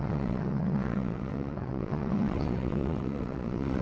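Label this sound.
wind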